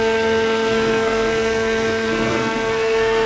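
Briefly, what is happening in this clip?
Hydraulic baling press running: a steady humming whine from its motor-driven hydraulic pump.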